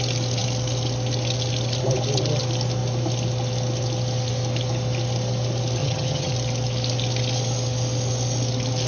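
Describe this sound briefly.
Kitchen faucet running steadily, its stream splashing over a squirrel monkey and into the sink, with a steady low hum underneath.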